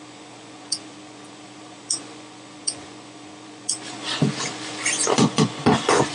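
Computer mouse clicking while editing on a computer: single clicks about a second apart, then a quicker run of louder clicks and knocks in the last few seconds.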